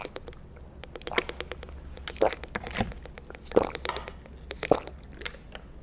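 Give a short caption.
Close-miked gulping of water from a plastic bottle.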